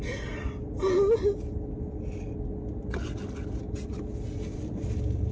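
Cardboard fast-food carton and paper wrapping being handled, giving scattered crinkles and taps, with a brief hummed "mm" about a second in. A steady low hum of the car cabin runs underneath.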